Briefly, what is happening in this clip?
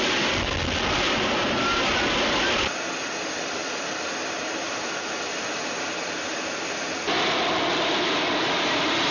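Jet engine noise of F-35B fighters at high power during takeoff and hover.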